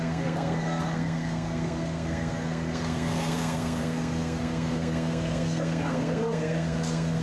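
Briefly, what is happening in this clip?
Glassblowing studio equipment: the furnace and glory-hole burner blowers hum as a steady low drone of several constant tones, with a couple of faint clinks of tools.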